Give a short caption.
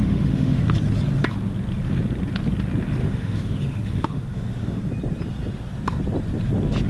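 Tennis balls being struck by rackets and bouncing during a warm-up rally.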